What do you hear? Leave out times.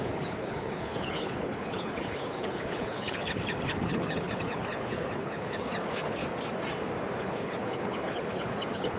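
Steady wash of Pacific surf breaking on the beach.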